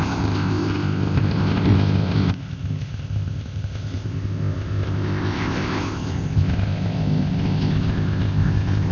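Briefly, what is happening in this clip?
Several pit bike engines running hard together as the riders race, revving up and down.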